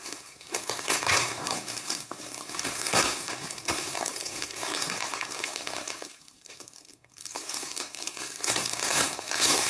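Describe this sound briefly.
Metallic foil gift wrap crinkling and rustling as it is pulled open by hand.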